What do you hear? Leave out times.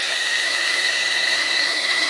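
Corded electric drill running steadily with an aluminium bicycle seatpost chucked in it while the post is sanded with 3000-grit sandpaper. The post is chucked straight, so it spins with little vibration.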